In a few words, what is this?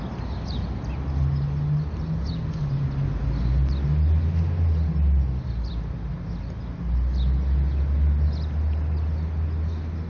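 engine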